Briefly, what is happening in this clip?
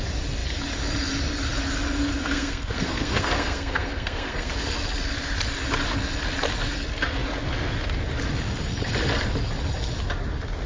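Norco Torrent steel hardtail mountain bike rolling down a dirt trail: wind buffeting the camera microphone over tyre noise and a steady hum, with scattered knocks and rattles from the bike over bumps.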